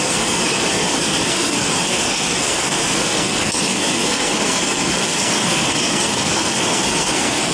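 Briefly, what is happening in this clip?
Heavy rain falling steadily, an even hiss.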